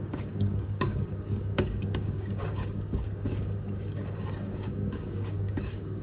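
Chopsticks stirring raw minced beef in a pot, giving irregular light clicks and taps against the pot over a steady low hum.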